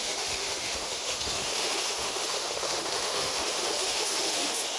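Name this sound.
sea waves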